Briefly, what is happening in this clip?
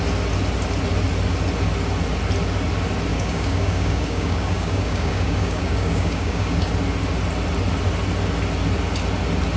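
Coated chicken pieces shallow-frying in hot oil, sizzling steadily, over the steady drone of a kitchen chimney (range hood) exhaust fan.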